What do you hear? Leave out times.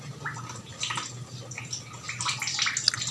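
Water dripping from freshly boiled instant noodles draining in a plastic colander.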